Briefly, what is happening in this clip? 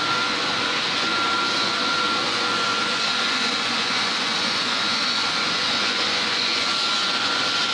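CNC wood-turning lathe machinery running.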